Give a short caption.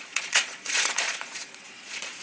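Paper crinkling and tearing as a child unwraps a small wrapped gift by hand, in irregular crackles.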